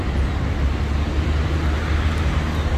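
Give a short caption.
Steady outdoor ambience.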